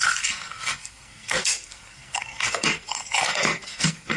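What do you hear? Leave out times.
Hard clear ice being bitten and chewed close to the microphone: a dense run of sharp, irregular crunches and cracks.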